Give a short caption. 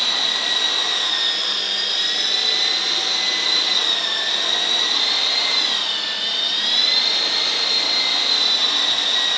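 Small electric coaxial RC helicopter's motors and rotors whining steadily at near-hover throttle.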